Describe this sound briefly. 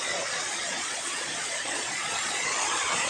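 Water pouring over a river weir spillway and churning white below it, a steady rushing noise.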